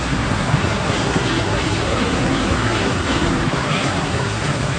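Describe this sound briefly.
Steady outdoor rushing noise.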